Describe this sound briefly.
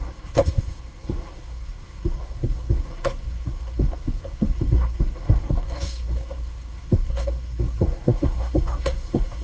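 A wet-erase marker writing on a desktop whiteboard: irregular light taps and short strokes of the tip on the board, over a faint low hum.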